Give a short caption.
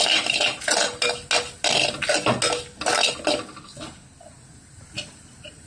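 A metal spoon scraping and clinking against the inside of an unglazed clay pot, stirring spice powders as they roast in oil.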